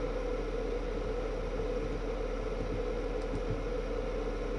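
Steady electrical hum with an even hiss, a constant background drone with no events in it.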